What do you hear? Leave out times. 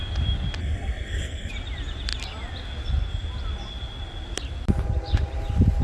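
Birds chirping in short, falling calls over gusts of wind buffeting the microphone.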